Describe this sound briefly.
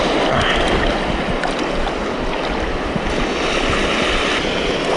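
Small sea waves washing on the shore, a steady rushing noise with a few faint clicks.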